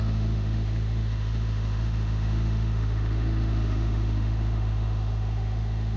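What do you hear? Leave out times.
2008 Kawasaki Z1000's inline-four engine, breathing through an SP Engineering aftermarket exhaust, idling steadily.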